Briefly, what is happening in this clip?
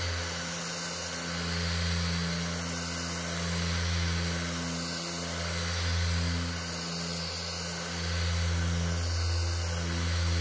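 Electric rectangular-pad orbital sander with a dust-extraction hose dry-sanding a car's painted panel: a steady low hum over a constant suction hiss.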